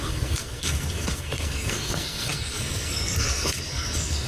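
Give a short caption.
Bare hands digging and scooping loose dry soil out of a hole.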